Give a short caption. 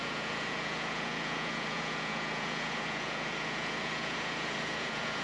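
Sawmill machinery running steadily: a Detroit diesel engine, a blower and a generator, with a board edger turning over.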